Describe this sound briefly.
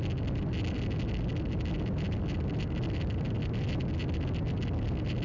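Cabin noise of a Boeing 737-800 climbing out: a loud, steady rumble of the CFM56 engines and airflow, recorded heavy and distorted by a camera suction-cupped to the cabin window.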